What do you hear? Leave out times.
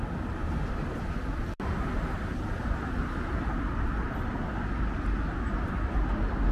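Street traffic: a steady rumble of cars and tyres on a city road.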